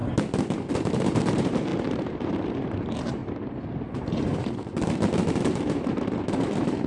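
Fireworks going off in a dense barrage: rapid volleys of bangs and crackling over a steady rumble, with the heaviest runs starting about a third of a second in and again about five seconds in.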